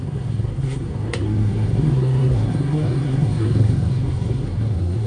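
An engine running steadily: a low drone that grows louder about one and a half seconds in, with one sharp click a little before that.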